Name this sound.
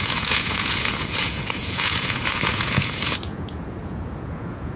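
plastic crinkling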